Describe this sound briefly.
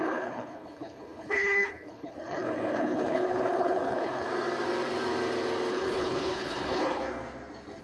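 Simulated engine sound from the Tamiya Toyota Tundra High-Lift RC truck's multifunction control unit, played through its small speaker and rising and falling in pitch as the truck drives.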